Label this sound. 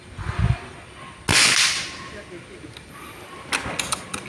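air rifle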